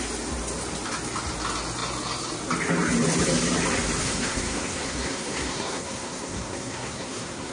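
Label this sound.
bathtub water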